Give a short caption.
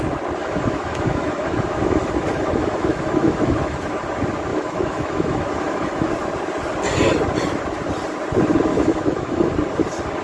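Steady background hum and rumble.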